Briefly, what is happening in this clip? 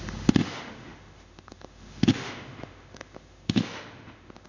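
Fireworks going off.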